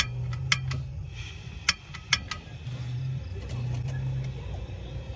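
A handful of sharp, separate clicks from the piezo igniter of a small folding canister camping stove being lit until the burner catches. A low hum comes and goes underneath.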